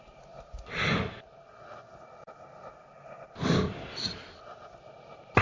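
A group of dancers breathing out audibly together, three sighing exhalations about two and a half seconds apart, the last the loudest, over a faint steady room hum.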